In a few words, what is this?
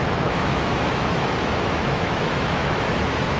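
ambient noise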